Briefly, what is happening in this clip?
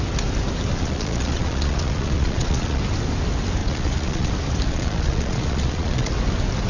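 Rain ambience: a steady hiss of rainfall with many small drop ticks.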